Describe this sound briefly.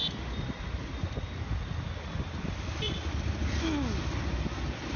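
Low wind rumble and road noise from riding a scooter in city traffic.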